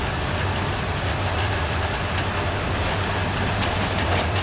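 Airbus A380 at takeoff thrust, heard in the cockpit late in the takeoff roll just past V1: a steady, loud rumble of engines, airflow and wheels on the runway, with light irregular knocks.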